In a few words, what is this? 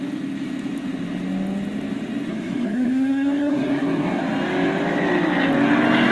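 car engine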